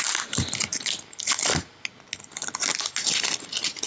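Wrapper of a Mosaic football card pack being crinkled and torn by hand as a stubborn pack is worked open. It comes in uneven crackling bursts, loudest at the start and again about one and a half seconds in, with a brief pause after.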